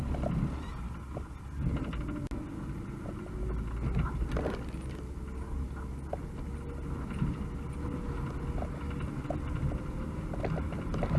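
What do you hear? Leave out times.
UAZ 2206 van's engine and drivetrain heard from inside the cab, pulling along a rough gravel track.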